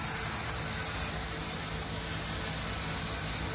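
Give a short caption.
Steady hiss of a water jet from a battery-powered sprayer spraying onto solar panels, with a steady low hum underneath.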